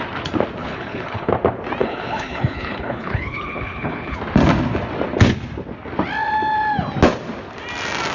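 Fireworks going off, with about five sharp bangs, the loudest two a little before and after the middle. Several drawn-out, held high tones sound between the bangs.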